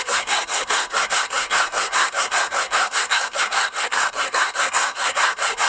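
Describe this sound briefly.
Silky BigBoy 2000 folding pull saw, its 14-inch blade cutting a three-inch log in quick, even back-and-forth strokes that bite mainly on the pull stroke.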